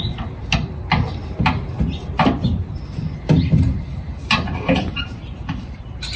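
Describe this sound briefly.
Irregular clicks, taps and knocks of small metal hardware being handled and fitted by hand: a hex bolt, lock washer and flat washers going through a bracket on a pickup's frame. A few sharper knocks stand out among them.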